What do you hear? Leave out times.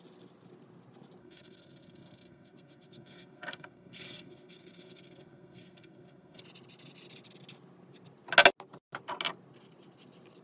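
Ohuhu alcohol marker tip rubbing and scratching across colouring-book paper in soft strokes. A few sharp clicks and knocks come as markers are put down and picked up to change colour.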